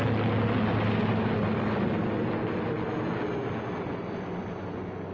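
Helicopter flying overhead: a steady low drone of rotor and engine that slowly fades.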